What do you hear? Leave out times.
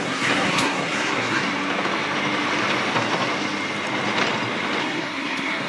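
Komatsu hydraulic excavator running steadily while its crusher jaws break up concrete stadium seating, with a scatter of sharp cracks and clanks of concrete and metal.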